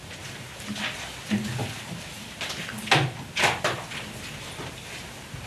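Scattered soft knocks and rustling from rod puppets and props being handled behind a small puppet theatre as they are taken off the stage, with a few sharper knocks a little past the middle.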